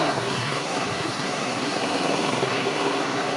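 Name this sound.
engine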